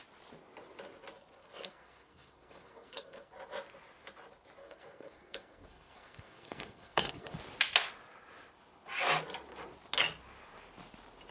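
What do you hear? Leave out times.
An adjustable spanner working a threaded part of an old steam waggon valve held in a bench vice.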